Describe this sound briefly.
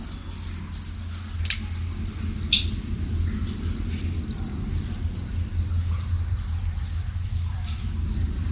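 Crickets chirping in a steady, rapidly pulsing trill over a low, constant rumble.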